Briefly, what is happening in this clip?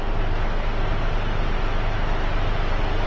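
Mercedes-Benz Actros 2545 tractor unit's 450 bhp diesel engine idling steadily, a low even hum.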